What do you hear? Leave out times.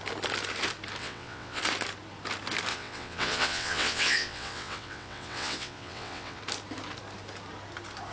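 Clear plastic wrapping crinkling and rustling in irregular crackles as large plastic model-kit parts are pulled out of their bags and handled in a cardboard box.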